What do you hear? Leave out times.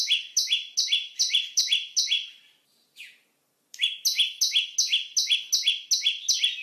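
Prenjak lumut (tailorbird) singing.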